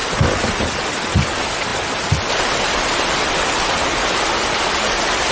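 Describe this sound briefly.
Steady rain falling and pattering on the ground.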